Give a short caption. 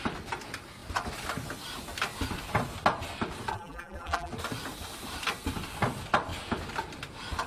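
Automatic connector assembly and inspection machine running.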